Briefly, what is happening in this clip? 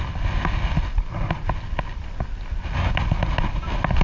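Long-handled perforated metal sand scoop digging into beach sand: scattered clicks and scrapes of the scoop working the sand.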